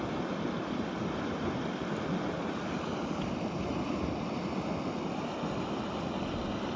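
Steady rushing of a small river's flowing water.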